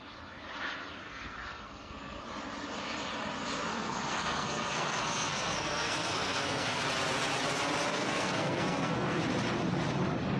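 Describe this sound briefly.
Delta-wing fighter jet passing low overhead.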